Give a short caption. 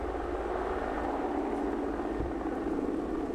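Mi-24 Hind attack helicopter in flight.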